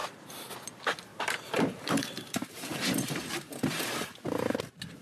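Car keys jangling, with a string of clicks and knocks as a car door is opened and someone climbs into the driver's seat.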